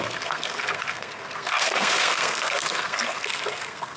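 Öland geese splashing in pond water as they bathe, a churning, sloshing noise that grows loudest about two seconds in and dies down near the end.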